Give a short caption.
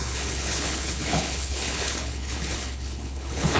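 Steady background hiss and low hum, with soft rubbing and rustling of plastic-gloved hands rolling bun dough into balls on a plastic tablecloth.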